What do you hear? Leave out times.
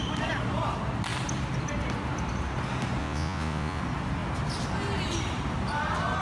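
A basketball bouncing on an outdoor concrete court, sharp impacts at irregular intervals, with players' short shouts and a steady low rumble of traffic underneath.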